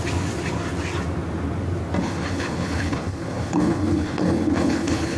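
Hands rolling small balls of bread dough on a granite worktop: a faint rubbing, with two short knocks on the counter a little under a second apart about three and a half seconds in.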